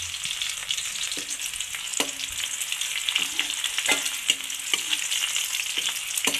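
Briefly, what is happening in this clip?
Sliced onions sizzling in hot oil in an aluminium kadai, with a steel ladle stirring and scraping against the pan now and then.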